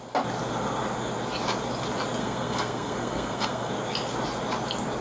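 Close-miked eating sounds: small scattered clicks and smacks of chewing and chopsticks over a steady hiss, with one sharp knock about a third of a second in.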